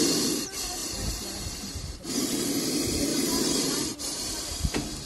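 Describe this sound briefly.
Indian cobra hissing with its hood spread, a defensive threat.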